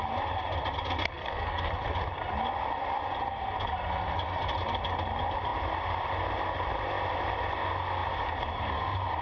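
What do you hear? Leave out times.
Off-road race vehicle driving fast on a gravel dirt road, heard from inside its caged cockpit: loud, steady engine and road noise with a deep rumble.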